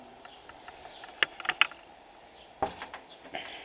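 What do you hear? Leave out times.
The steel door of a Masterbuilt propane smoker being swung shut: a few light metallic clicks.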